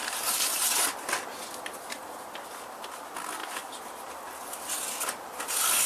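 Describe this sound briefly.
Thin card packaging being peeled apart by hand, the paper tearing free of its glue strips in three short rustling bursts.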